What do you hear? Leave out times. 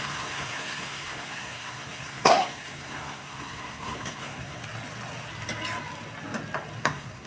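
Onions frying in oil in a wok over a gas flame, sizzling steadily, with occasional clinks of a metal spoon against the pan.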